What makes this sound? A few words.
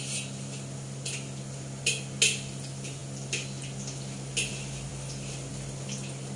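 tongs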